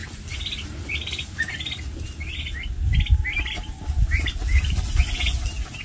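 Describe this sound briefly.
Turkey poults peeping.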